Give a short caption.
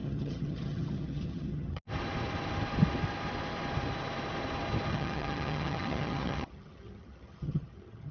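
Thor Gemini motorhome's engine and road noise heard from the cab as it rolls slowly into a campsite. After a sudden break comes a steady mechanical hum with several faint high whining tones.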